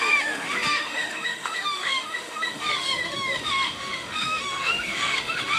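Many birds chirping and calling at once, short overlapping calls in a dense chorus.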